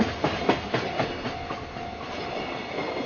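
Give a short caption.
A long freight train of container wagons running past, its wheels clicking over the rail joints in repeated clusters above a continuous rolling rumble.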